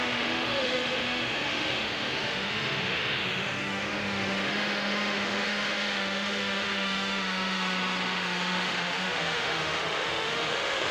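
Diesel engine of a green John Deere pro stock pulling tractor running flat out under full load as it drags the weight sled. The pitch sinks slowly, steps down about nine and a half seconds in, then falls away and the noise dies down near the end as the pull finishes.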